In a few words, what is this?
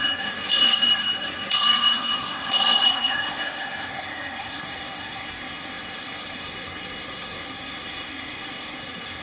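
crossing bell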